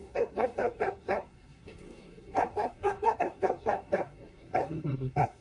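A dog barking in quick runs of short barks, several a second, with brief pauses between the runs.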